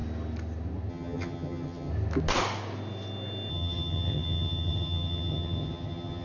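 A single loud gunshot about two and a half seconds in, cracking over a steady low hum. A faint high steady tone lingers after it.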